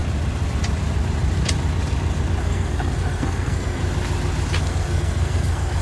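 An engine runs with a steady low hum. Over it come a few sharp metallic clicks, the loudest about one and a half seconds in, as the steel bars of a rebar cage are handled.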